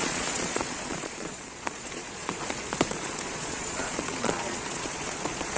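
Heavy rain falling on a river and its muddy, grassy bank: an even hiss with scattered sharp ticks of single drops landing close by.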